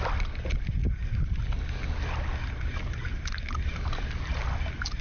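Wind buffeting the microphone: a loud, uneven low rumble, with a few brief clicks.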